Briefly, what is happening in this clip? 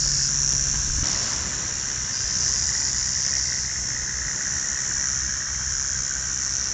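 Steady, high-pitched chorus of insects in the bush.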